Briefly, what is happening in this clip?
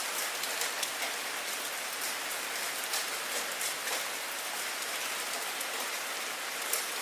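Steady rain falling on open water: a dense, even hiss speckled with the ticks of individual drops, a few of them louder.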